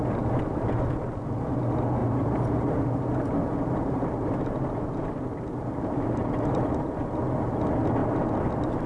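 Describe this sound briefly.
A car or truck driving along a road: a steady engine hum under road and tyre noise, swelling and easing a little in loudness.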